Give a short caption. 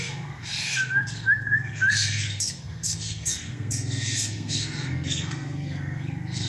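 Birds chirping.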